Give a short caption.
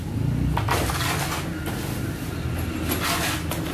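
Mason's trowel working mortar.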